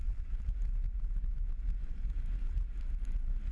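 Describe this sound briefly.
Wind buffeting a GoPro's microphone while skiing downhill at speed: a steady, loud low rumble, with a fainter hiss from the skis running over packed snow.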